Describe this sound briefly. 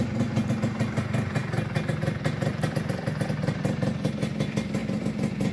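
Yamaha F1ZR's single-cylinder two-stroke engine running steadily through an aftermarket welded 'belahan' expansion-chamber exhaust, giving a crisp exhaust note.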